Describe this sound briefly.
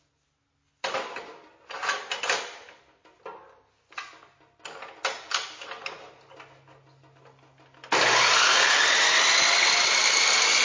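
A few scattered knocks and clinks.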